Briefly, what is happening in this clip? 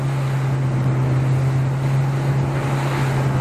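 A 70 hp outboard motor drives a small boat at speed, with water rushing along the hull and wind buffeting the microphone.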